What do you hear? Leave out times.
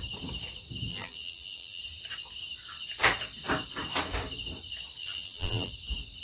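Steady chorus of night insects, a rapid pulsing trill in several high bands, with scattered short knocks and clicks from things being handled close by.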